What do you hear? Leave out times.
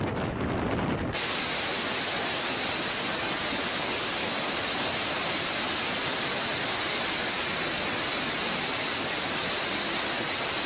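Jet fighter engines running at high power: a steady loud roar with a high turbine whine.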